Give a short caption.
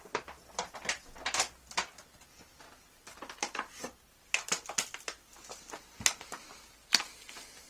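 Large plastic and foil supplement bags crinkling as they are handled and lifted out of a cardboard box: irregular sharp crackles with softer rustling between them.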